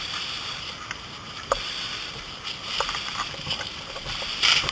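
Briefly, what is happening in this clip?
Fire hose stream spraying water onto a burning car: a steady hiss of water and steam.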